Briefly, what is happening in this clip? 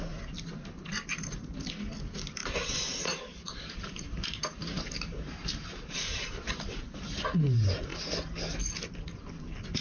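Cutlery and dishes clinking and scraping at a meal table, scattered irregular clicks throughout.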